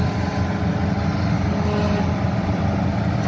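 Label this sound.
excavator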